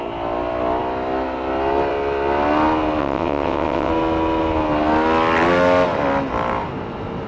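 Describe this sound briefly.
Honda CRF250L's single-cylinder engine cruising steadily with road noise.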